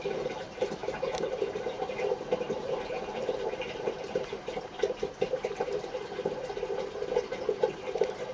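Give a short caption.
A thin stream of tap water pours steadily into a small ceramic basin. It splashes and spatters irregularly as a cat's paw breaks the stream.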